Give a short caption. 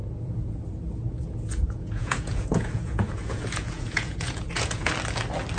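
Crinkling and rustling as cross-stitch projects and their packaging are handled.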